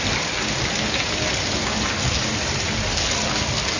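Steady rain pouring down on the street and rooftops, a dense, even hiss.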